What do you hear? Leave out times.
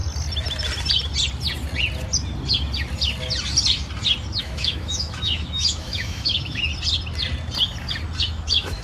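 Northern cardinals chirping.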